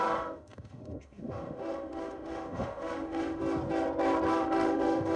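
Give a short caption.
BNSF freight diesel locomotive's air horn sounds a short blast.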